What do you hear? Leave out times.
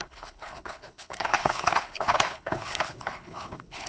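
Plastic fruit crates knocking and scraping against one another as they are lifted and stacked: an uneven run of hollow clatters and knocks.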